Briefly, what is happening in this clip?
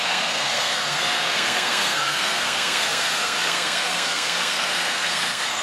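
Super Stock Allis-Chalmers pulling tractor's turbocharged diesel running flat out under full load as it drags the weight-transfer sled, a loud, steady roar.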